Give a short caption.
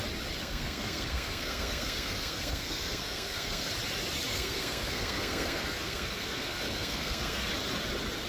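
Small waves breaking and washing among the rocks of a shallow, rocky foreshore: a steady wash of surf over a low rumble.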